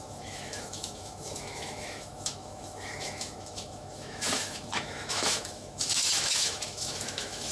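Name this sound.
dough kneading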